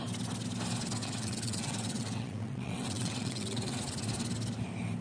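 Hand-drill friction fire: a yucca spindle spun between the palms grinds into a pine fireboard with a steady rasping hiss, working up an ember. The hiss breaks off briefly every two to three seconds as the hands go back to the top of the spindle.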